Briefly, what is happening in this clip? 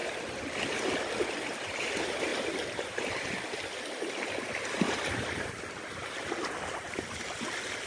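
Small waves lapping and splashing against the concrete steps at the water's edge, a steady wash of water, with a few faint knocks.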